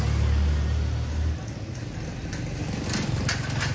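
A motor vehicle's engine running close by with a low, steady hum that drops away about one and a half seconds in, followed by a few short clicks and rattles.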